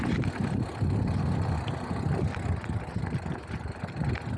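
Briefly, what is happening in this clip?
Mountain bike ridden over a rocky dirt trail: tyres crunching over loose gravel and the bike rattling and clattering over the bumps.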